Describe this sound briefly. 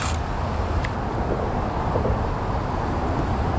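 Steady low rumble and hiss of outdoor background noise.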